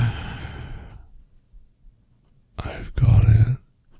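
A man's deep voice sighing twice: a breathy sigh at the start, then a second, shorter voiced sigh near the end.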